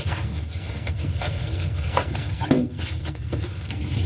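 An inflated latex balloon is handled and knotted, the rubber rubbing with a few short squeaks, the clearest about two and three seconds in.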